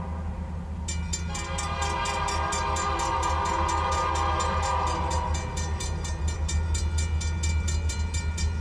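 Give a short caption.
Union Pacific EMD SD70M locomotive's horn sounding for the grade crossing as the train approaches.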